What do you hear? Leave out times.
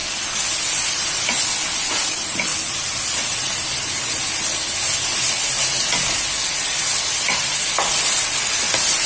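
Sliced vegetables sizzling as they sauté in hot oil in a kadai, stirred with a wooden spatula that now and then scrapes and knocks against the pan.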